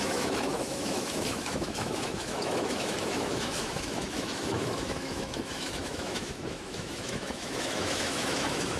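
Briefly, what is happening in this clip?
Industrial shredder's toothed rotor shafts tearing up a small van's steel body: continuous heavy grinding, crunching and crackling of metal over a steady low hum of the drive.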